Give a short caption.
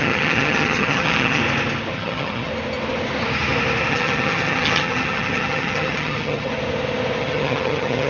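Cabin sound of a 2001 MAN NL222 city bus under way: its six-cylinder diesel and drivetrain running with steady tones over road noise.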